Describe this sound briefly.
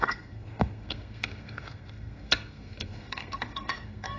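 Handling noise of small camera accessories (metal filter tins, a lens cap and a film spool) being picked up and set down on a bedspread. There are scattered clicks and fabric rustles, with a faint steady hum underneath.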